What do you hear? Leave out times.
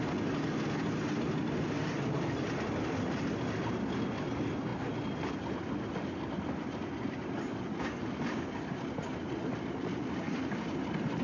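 Diesel locomotive working hard at the head of a train, heard from a carriage window just behind it, with wheels clattering over the rails.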